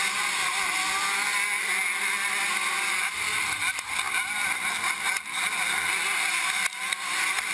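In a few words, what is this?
dirt bike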